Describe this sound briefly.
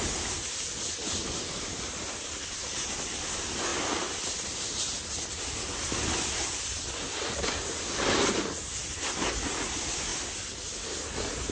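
Wind rushing over the microphone during a fast run down a groomed ski slope.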